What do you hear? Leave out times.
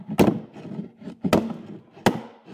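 Claw hammer working at a router's case, about a dozen sharp knocks at irregular intervals with scraping and rubbing between them.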